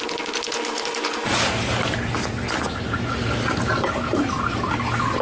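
Plastic oil filter housing cap on a BMW N52 engine being spun off by hand: a fast run of faint clicks for about a second and a half, then scattered faint taps and scrapes as the cap is worked loose and lifted.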